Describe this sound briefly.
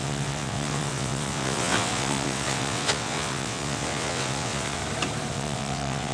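Wind and water rushing along a schooner under way, an even noisy wash with a steady low drone underneath.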